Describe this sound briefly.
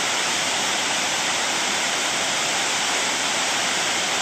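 Waterfall and river rapids.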